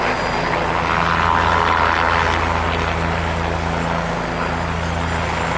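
An air-ambulance helicopter hovering low: steady rotor and turbine engine noise over a low, even hum.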